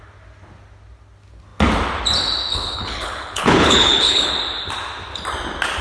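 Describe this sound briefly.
Celluloid-type table tennis ball clicking off bats and the table in rallies, with short high squeaks from shoes on the wooden hall floor.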